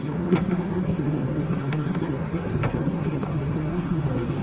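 Steady hum of a running BD FACSAria cell sorter with a faint high steady tone. A tissue wiping its plastic collection device makes a few light clicks and taps, the sharpest about half a second in and another near three seconds.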